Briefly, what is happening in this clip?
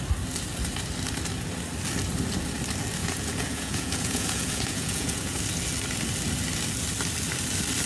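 Beef prime rib roast and rib bones sizzling on the grate of a charcoal kettle grill over very hot coals, with a few sharp clicks and pops.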